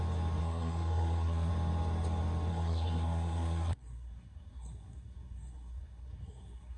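A loud, steady motor drone with a low hum cuts off abruptly about three and a half seconds in. After it stops, a quiet outdoor background remains, with a few short, high bird chirps.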